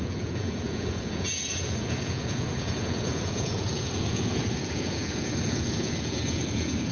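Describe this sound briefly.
Freight cars of a mixed freight train rolling past: a steady rumble of steel wheels on the rails.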